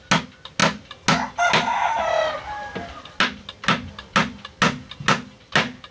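Hammer blows on a wooden chair frame, about two a second, nine strikes with a break in the middle. In that break a rooster crows once, for about a second and a half.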